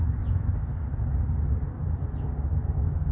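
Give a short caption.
A bird chirping.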